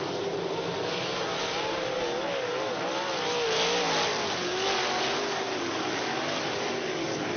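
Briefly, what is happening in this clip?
Several sprint car engines racing on a dirt oval, their notes rising and falling as the cars lift for the turns and accelerate out of them.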